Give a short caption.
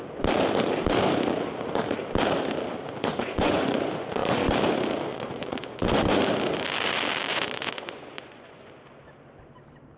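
A 25-shot, 25 mm consumer firework battery (cake) firing.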